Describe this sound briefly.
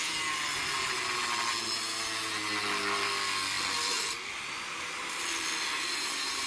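Angle grinder cutting through the steel shell of a fridge compressor to take its top off.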